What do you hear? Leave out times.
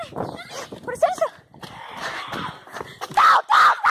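Excited young voices shouting and crying out.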